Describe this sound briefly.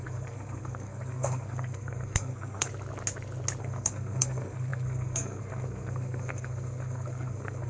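Potato curry gravy boiling in a wok, bubbling steadily over a low steady hum.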